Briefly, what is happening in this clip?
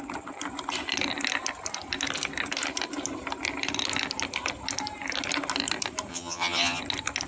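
Glass marbles rolling down a wooden marble-run chute, a steady rolling rumble with a dense stream of irregular clicks and clacks as they hit the pegs and wooden rails.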